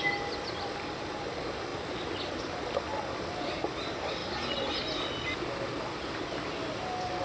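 Birds calling over steady outdoor background noise: clusters of short high chirps near the start and about halfway, and a long steady whistled note near the end. Two sharp clicks fall in the middle.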